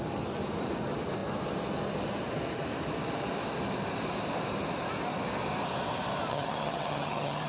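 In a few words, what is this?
aircraft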